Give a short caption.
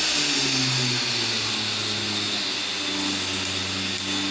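Steady machine hum.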